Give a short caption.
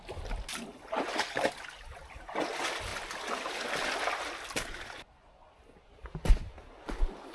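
Footsteps crunching and knocking on a pebble-and-rock shore.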